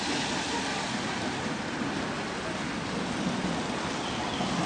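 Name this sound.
train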